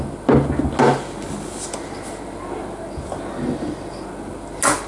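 Clear acrylic stamp block tapped twice onto an ink pad, two sharp knocks half a second apart, then quiet handling and one sharp click near the end as the block is pressed onto card stock.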